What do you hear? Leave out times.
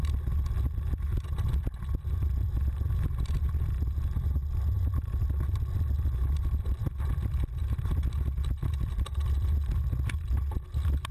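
A mountain bike riding fast down rough dirt singletrack: a heavy, constant rumble of wind and vibration on the camera's microphone, with continual rattling and knocks from the bike over the ground.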